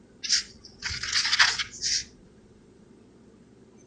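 A rigid plastic toploader card holder being handled and turned over in the fingers: a short click about half a second in, then about a second of scratchy plastic scraping, then quiet.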